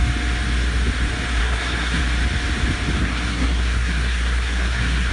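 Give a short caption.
Steady low mechanical rumble with a faint constant hum over it, as from an engine or machine running close by.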